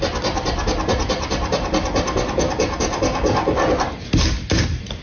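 Scratch-card coating being scratched off a lottery ticket in quick, even scraping strokes. Two short, louder strokes come about four seconds in.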